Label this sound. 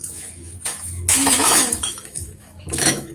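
chopsticks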